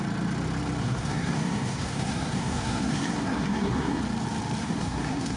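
Lada Niva engine running steadily at low revs on light throttle as the car crawls through swampy reeds.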